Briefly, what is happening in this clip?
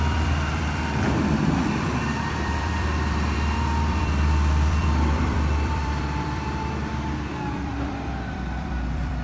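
Farm tractor's diesel engine running under load as it tows a low-bed trailer carrying a road roller.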